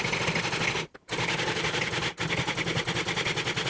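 Cuisinart Pro Classic food processor pulsing, its motor running and blade chopping raw vegetables with a fast rattle. The pulse is released briefly about a second in and again for a moment a little past two seconds, then the motor runs on.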